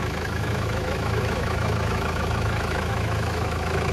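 An off-road SUV's engine running steadily at low revs, with its sound sitting low and growing slightly louder after the first half second.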